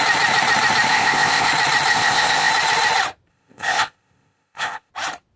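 Battery-powered Handy Stitch handheld sewing machine running steadily as it stitches through cardstock, then cutting off sharply about three seconds in. It is then run in three short bursts to edge the stitching forward.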